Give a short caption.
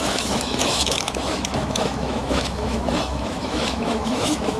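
Close-up chewing and crunching of a mouthful of freezer frost: a dense, continuous run of small crisp crackles.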